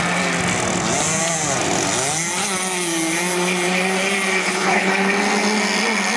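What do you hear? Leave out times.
26cc two-stroke gas engine of a radio-controlled model power boat, fitted with a new carburetor, running at high revs as the boat speeds across the water. Its note rises and falls over and over with the throttle and turns, dipping sharply a few times.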